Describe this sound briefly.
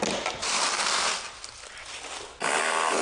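Cordless power tool cutting in short runs.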